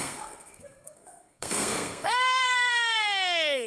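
Diwali firecrackers going off: a sharp bang right at the start that dies away over about a second, and a second loud burst of noise about one and a half seconds in. A loud, long tone then falls steadily in pitch for nearly two seconds.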